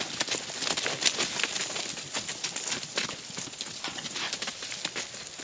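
Hoofbeats of a herd of steers trotting out through an open gate over dry dirt: a quick, irregular run of thuds and knocks that thins out near the end as the last animals pass.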